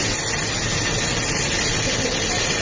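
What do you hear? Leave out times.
Flux-cored arc welding.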